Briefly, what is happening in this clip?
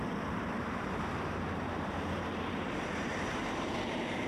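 Road traffic passing on a street: a steady noise of cars.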